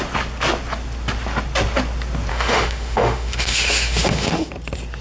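Handling noise from a camera being carried and set down on the floor: scattered rustles and light knocks, then two sharp knocks close together about four seconds in.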